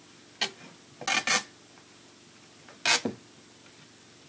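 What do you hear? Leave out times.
Tape being pulled off the roll and wound around a hockey stick shaft, in about a dozen short rips at uneven intervals.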